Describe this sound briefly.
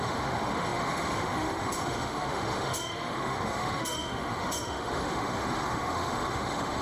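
Kiddie boat ride running: a steady rumbling, rattling noise from the ride's drive and the boats moving through the water channel, with a few faint clicks.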